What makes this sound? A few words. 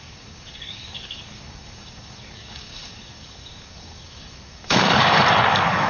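turkey, shotgun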